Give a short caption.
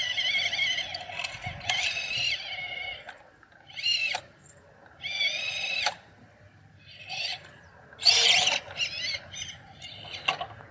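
Axial SCX24 crawler's small brushed electric motor and gearbox whining under throttle.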